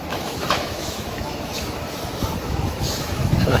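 Street background noise with a steady hum of traffic and a few light clicks, with a man's voice starting right at the end.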